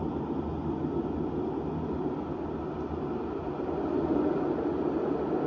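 Steady low rumbling noise echoing through an underground tram station, swelling slightly about halfway through.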